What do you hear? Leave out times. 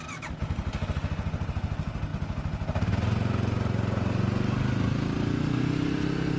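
ATV engine running.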